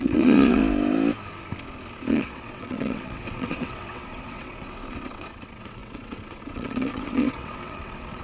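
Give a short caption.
Enduro dirt bike engine heard from on board while riding a trail, running at part throttle with repeated bursts of revving as the throttle is opened, the pitch rising and falling.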